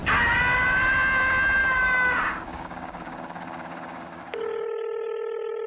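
An explosion's low rumble, with a man's high, held scream over it for about two seconds. About four and a half seconds in, a steady telephone tone starts.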